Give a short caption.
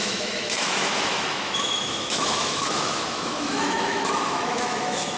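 Badminton rally.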